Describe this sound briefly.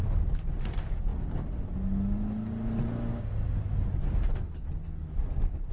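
Turbocharged Volkswagen Baja Bug's engine, heard from inside the car, revving up and dropping back again and again as it is driven hard over rough ground.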